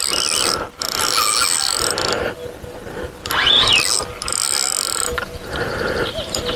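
Fishing reel ratcheting in about four short bursts while a hooked fish is being fought on the line.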